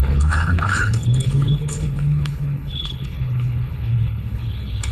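Small clicks and taps of fingers and a lid on a cosmetics jar as its lid is twisted and pried open by hand, over a steady low rumble. The clicks come mostly in the first second or two, with a few more later on.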